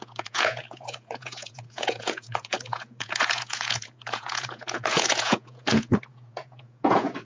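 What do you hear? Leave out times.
Clear plastic shrink wrap being torn and crinkled off a sealed box of trading cards, and the box and its foil card packs handled: irregular crinkling and tearing with sharp clicks and taps.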